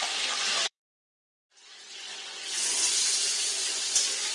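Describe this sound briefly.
Ostrich fillet searing in oil in a frying pan, a steady sizzle.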